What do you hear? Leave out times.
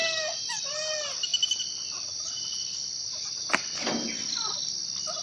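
Steady high-pitched buzz of an insect chorus.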